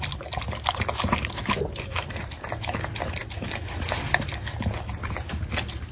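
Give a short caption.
Chow chow puppy eating a plate of creamy tagliatelle: wet chewing and lapping of the pasta, with many small irregular clicks of jaws and teeth.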